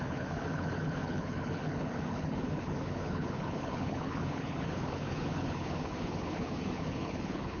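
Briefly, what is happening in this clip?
Kartar Crop Cruiser combine harvester running steadily at work in a wheat field: a continuous drone of its engine together with the noise of the cutting and threshing machinery.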